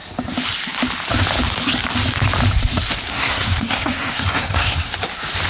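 Footsteps crunching and rustling through dry leaves, pine needles and twigs, in an uneven walking rhythm with small cracks, starting about half a second in.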